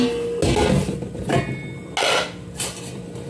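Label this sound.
kitchen sink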